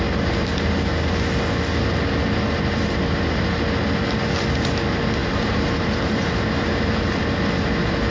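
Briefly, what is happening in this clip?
Steady background hiss with a faint hum, with a few faint rustles of crepe paper being folded and handled.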